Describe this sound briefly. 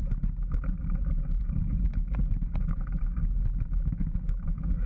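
Small trail-motorbike engine running at a steady pitch as the bike rides a bumpy dirt singletrack, with a constant rumble and frequent small knocks and rattles from the bumps.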